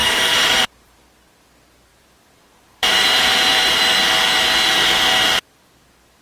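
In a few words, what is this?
vacuum cleaner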